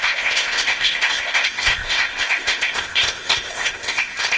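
A rapid, irregular run of sharp claps and taps echoing in a sports hall, with no voice.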